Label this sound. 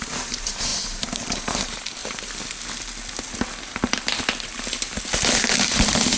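crackling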